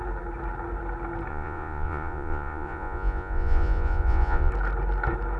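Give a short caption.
CFMOTO ZForce 800EX side-by-side's V-twin engine running under way, a steady drone over a deep low rumble.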